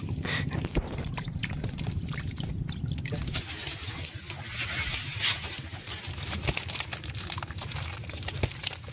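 Water trickling and dripping from a bamboo shrimp trap into a woven bamboo basket, with a dense patter of small clicks as live shrimp land and flick against each other and the basket. A low rumble underneath stops about three and a half seconds in.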